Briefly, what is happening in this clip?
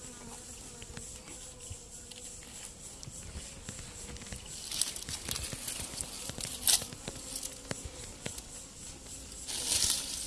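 Bees buzzing at a nest in a rock crevice, a steady wavering drone, with a few sharp clicks and rustles scattered through it.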